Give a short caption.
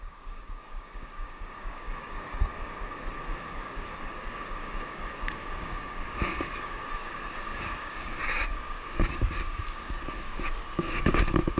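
Scattered short knocks and clicks of a caught fish and lure being handled with gloved hands, over a steady high hum.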